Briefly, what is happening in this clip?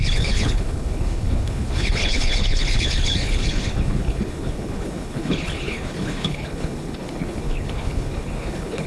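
Baitcasting reel whirring in two long bursts.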